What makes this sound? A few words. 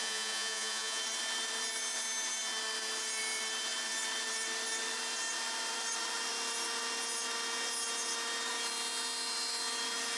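rotary tool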